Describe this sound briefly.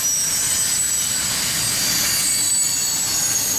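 Freight train cars rolling past, the wheels squealing against the rails: several high, wavering squeals that slide slowly in pitch over a steady rumble.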